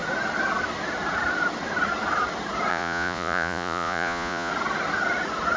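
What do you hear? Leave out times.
A dense breeding chorus of brown frogs calling from a spawning pool.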